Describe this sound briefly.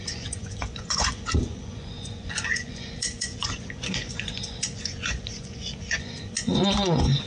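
Chopstick poking down into a glass mason jar packed with dressed tomato, cucumber and onion slices: scattered light clicks and knocks against the glass with soft squishes of wet vegetables.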